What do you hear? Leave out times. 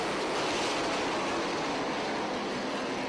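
A full field of pavement late model stock cars with V8 engines racing flat out just after the green flag, their engines blending into one dense, steady wall of noise.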